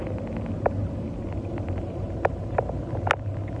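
Steady low road and engine rumble inside a moving car's cabin, with a few short faint clicks.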